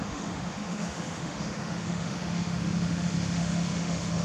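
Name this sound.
motor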